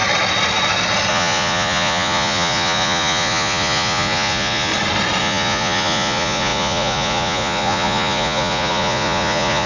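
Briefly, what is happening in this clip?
OO-gauge model freight train running past: a Cavalex class 56 locomotive hauling Accurascale PTA wagons.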